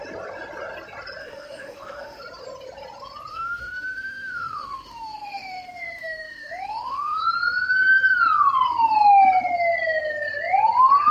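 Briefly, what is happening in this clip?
Vehicle siren wailing.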